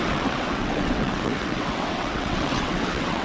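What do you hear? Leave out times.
Wind buffeting the camera microphone: a continuous rushing noise.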